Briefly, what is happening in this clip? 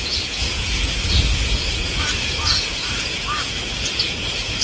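Small birds chirping outdoors.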